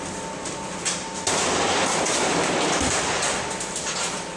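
Metal store shelving being dismantled. A sharp clang comes about one and a half seconds in, then a stretch of rattling and scraping, and another bang about three seconds in.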